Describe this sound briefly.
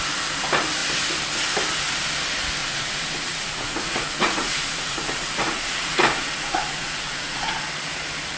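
Ginger-tomato paste sizzling steadily as it fries in a hot pan, with a spatula clicking and scraping against the grinder jar and the pan now and then.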